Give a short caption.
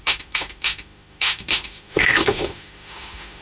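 A trigger spray bottle spritzing cleaner onto the radio cabinet.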